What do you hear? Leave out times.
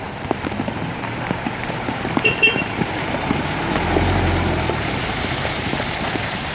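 Vehicles moving slowly on a mud-covered road: engines running over a steady outdoor noise.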